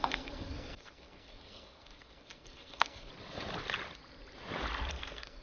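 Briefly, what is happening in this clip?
Shallow muddy water sloshing and splashing in a few irregular surges.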